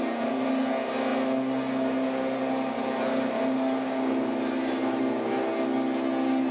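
Electric guitar played through effects, holding a loud, dense distorted drone on one low pitch with many overtones, wavering slightly but steady throughout.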